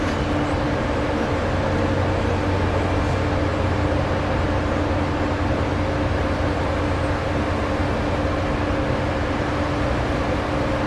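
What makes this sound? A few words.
train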